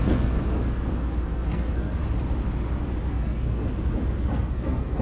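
Steady low rumble of outdoor background noise, with a few faint clicks as the camera is handled.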